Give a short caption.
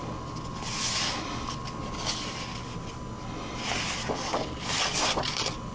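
Pages of a paperback coloring book turned by hand, one after another: faint, soft paper rustles and hands brushing across the pages, several times.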